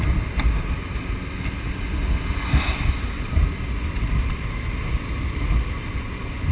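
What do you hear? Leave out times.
Wind rush and low rumble on a camera mounted on a moving motorcycle.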